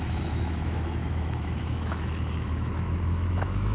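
Low, steady rumble of a truck engine, dropping away near the end, with a couple of faint clicks.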